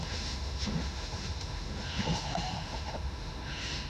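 Baby macaque giving two high calls that fall in pitch, one just past the middle and one near the end, over a steady high hiss. A sharp click about two and a half seconds in is the loudest sound.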